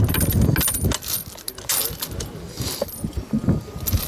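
Scattered metal clicks and clinks from an M240 machine gun being handled, its feed cover and ammunition belt worked by hand, with no shots fired. The sharpest click comes about two seconds in.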